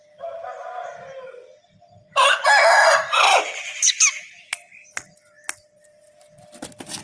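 A rooster crows loudly once, about two seconds in, after a quieter call just before it; a few sharp clicks follow.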